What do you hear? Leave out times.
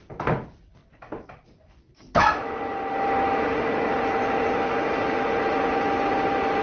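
Metal lathe: scattered light metallic clicks and knocks as the four-jaw chuck is turned and set by hand.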